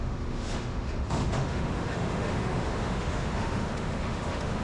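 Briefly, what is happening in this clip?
Metro train's sliding doors and platform screen doors opening at a stopped station.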